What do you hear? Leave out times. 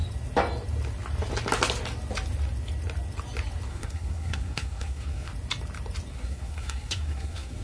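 Raw red rice grains crunching between the teeth as they are chewed: many small, sharp crackles scattered irregularly.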